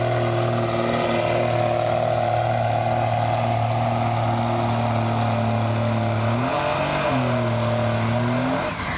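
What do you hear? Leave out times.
Dodge pickup truck's engine held at high, steady revs under full load while pulling a weight-transfer sled.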